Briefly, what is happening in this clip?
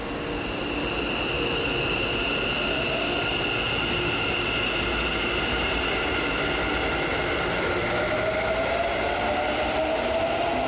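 Keikyu 1000-series electric train pulling out of an underground station.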